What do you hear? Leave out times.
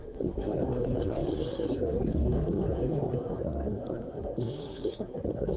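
Scuba breathing heard underwater through a regulator.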